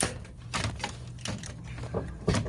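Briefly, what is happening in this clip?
Battery-powered press tool crimping ZoomLock Max press fittings onto 3/8 copper refrigeration line.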